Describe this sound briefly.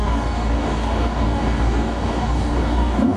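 Toyota Corolla GT 1600 rally car's engine idling with the car standing still, heard from inside the cabin, the revs shifting up and down briefly a few times.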